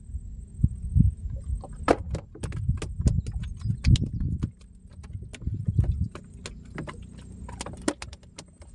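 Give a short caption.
Wooden canoe on the water, with low, uneven knocks and water slapping against the hull.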